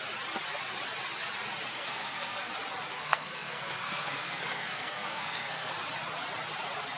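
Steady forest background: a high insect chirping pulsing about four times a second over a constant hiss, with a single sharp click about three seconds in and a faint low hum in the middle.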